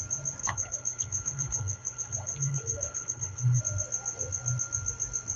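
Insect chirping: a steady high-pitched pulse repeating about eight times a second, with faint irregular low thumps underneath.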